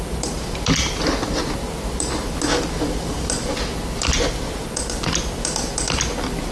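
Irregular clicks of a computer mouse and keyboard keys, single clicks at first and a quicker run of them in the second half.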